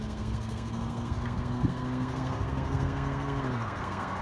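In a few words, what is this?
motor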